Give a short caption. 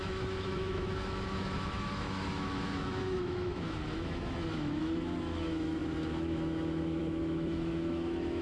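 Kawasaki Ninja 250 parallel-twin race bike under hard throttle, heard onboard. The engine note climbs in pitch and drops back again and again as the rider works up and down the gears.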